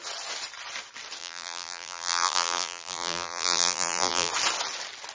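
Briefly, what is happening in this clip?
Plastic wrapping crinkling and rustling as it is handled and pulled open.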